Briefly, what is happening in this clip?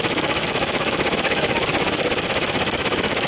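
Cornelli chain-stitch embroidery machine sewing, its needle mechanism running with a fast, steady clatter.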